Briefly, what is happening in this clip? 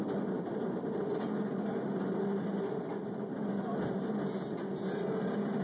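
San Francisco cable car running along its rails: a steady rumble of the wheels and the underground haul cable, with a constant low hum throughout.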